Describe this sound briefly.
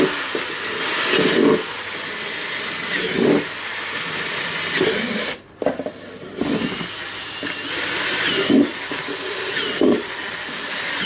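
Ryobi cordless drill running as its bit bores one hole after another through the bottom of a thin plastic container.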